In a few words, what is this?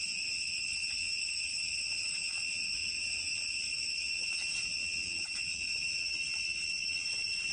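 insects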